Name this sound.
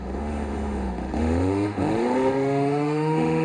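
brush cutter engine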